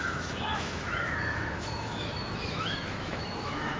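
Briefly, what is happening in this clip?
Crows cawing again and again, with smaller birds chirping in short high calls between them.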